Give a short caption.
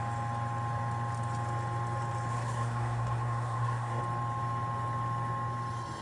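Cocoa powder grinding mill running steadily with a high whine over a low hum as cocoa cake is fed in and ground.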